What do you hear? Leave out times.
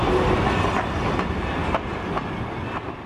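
Freight cars rolling past on the track, the wheels clicking irregularly over the rail joints over a steady rumble. The sound fades out gradually.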